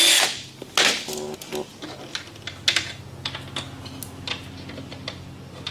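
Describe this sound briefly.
Cordless drill spinning a 10 mm socket to back out the bolts along the base of a battery module.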